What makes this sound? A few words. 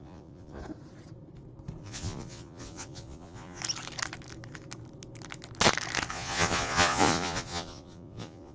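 card pack wrapper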